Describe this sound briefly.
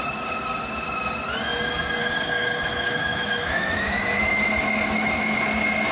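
KitchenAid stand mixer motor driving the slicer/shredder attachment as it shreds carrots.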